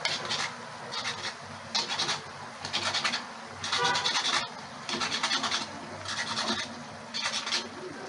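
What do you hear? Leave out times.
Spatula scraping and stirring laccha semai strands as they deep-fry in oil in a black iron wok.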